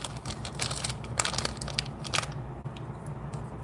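Trading cards being handled and flipped through by hand: faint clicks and rustles of card stock, busiest in the first two and a half seconds and thinning out after.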